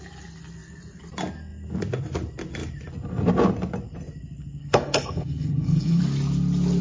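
Glass bottles and containers being handled and set down on a kitchen counter, with a few sharp knocks. Near the end, water runs from the tap into a container, its pitch rising as it fills.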